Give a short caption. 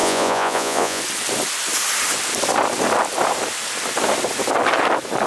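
Bushfire burning through eucalypt bush: an uneven rushing noise with crackles, surging as wind buffets the microphone.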